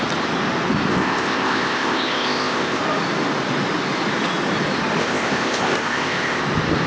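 Steady hum of city street traffic, motorbikes and cars heard from above.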